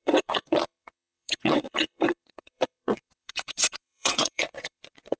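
Chewing a mouthful of pizza close to the microphone: a run of short, irregular wet mouth clicks and smacks.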